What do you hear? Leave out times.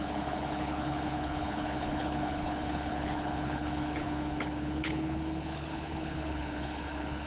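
Lonking mini excavator's diesel engine running steadily under working load, its pitch shifting slightly now and then.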